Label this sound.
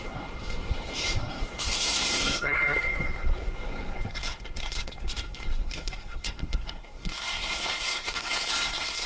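aluminium foil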